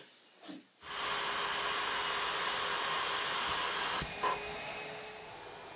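A loud, steady rushing hiss starts abruptly about a second in. It drops sharply with a click about four seconds in, then carries on more quietly.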